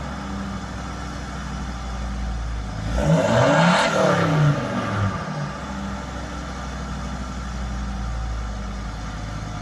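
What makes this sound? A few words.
diesel engine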